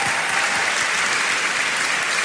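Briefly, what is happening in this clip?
A large audience applauding, a dense steady clatter of many hands clapping.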